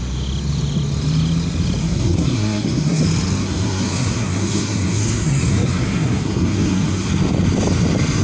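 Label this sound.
truck engine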